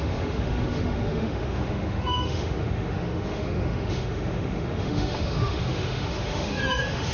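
Interior running noise of a Scania K230UB single-decker bus driving on a wet road in heavy rain: a steady low rumble of the engine and tyres. A few faint brief squeaks sound through it, and there is a sharp click near the end.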